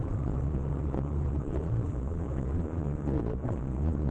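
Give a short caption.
A 200 cc single-cylinder sport motorcycle's engine running under way, with a loud steady rush of riding noise over it; the engine pitch shifts a few times.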